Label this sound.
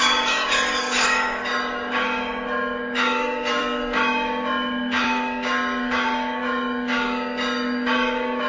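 church bell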